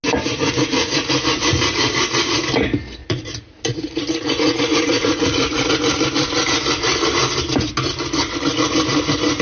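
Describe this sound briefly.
Brass wire brush scrubbing the grimy metal drive hub around a washing machine's agitator shaft, in quick, even back-and-forth strokes.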